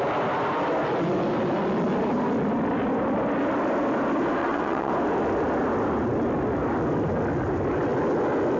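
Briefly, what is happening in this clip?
Loud, steady jet noise from a Dassault Rafale fighter's twin Snecma M88 engines during a display pass.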